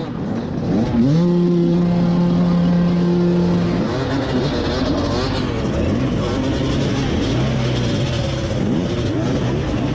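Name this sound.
motorcycle engine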